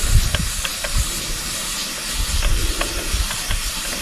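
Steady hiss of compressed air flowing through a differential cylinder leakage tester into an engine cylinder held at top dead center as the regulator pressure is turned up, with a few faint clicks.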